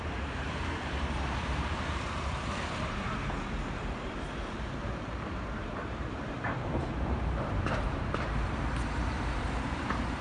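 Street traffic: cars passing with a steady low rumble that swells about two-thirds of the way through, and a few short clicks.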